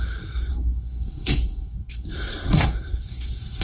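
Sharp clicks from a hand working a small 12-volt switch and outlet panel, two of them loud and about a second apart, with a few fainter ones, over a faint low hum.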